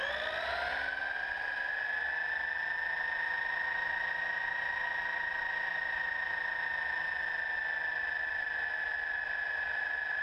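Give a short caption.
Ansmann RC buggy's motor and drivetrain whining at full speed.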